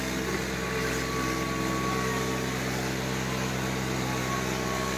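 Tractor diesel engines, a Swaraj 855 and a Kubota 5501, running hard at a steady speed under heavy pulling load, a loud, even engine note that holds without a break.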